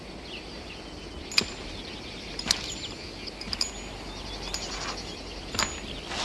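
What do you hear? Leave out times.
Outdoor film-soundtrack ambience.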